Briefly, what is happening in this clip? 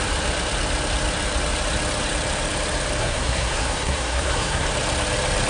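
Toyota Camry's Dual VVT-i engine idling steadily, heard with the hood open.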